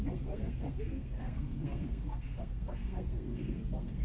Bridlington Rd, Driffield, UK - sledmere v walkington bowls match ...
sledmere v walkington veterans bowls match ... recorded from the shed ... open lavalier mics clipped to a sandwich box ... initially it was raining ... 13 minutes in and someone uses the plumbing ...